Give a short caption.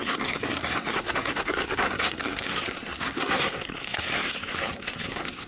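Thin plastic bag crinkling and rustling as hands rummage inside it.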